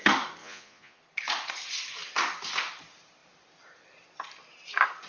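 Soft handling noises at a kitchen counter: a few brief rustles and light taps, with a short quiet spell a little past the middle.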